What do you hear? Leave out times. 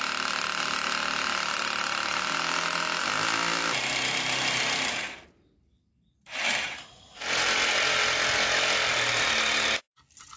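Corded electric hammer drill boring anchor-bolt holes through floor tiles into the concrete beneath.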